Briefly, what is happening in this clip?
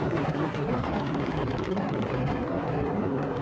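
Steady road, engine and wind noise of a car driving along a highway, heard from inside the cabin, with a few brief swells of hiss.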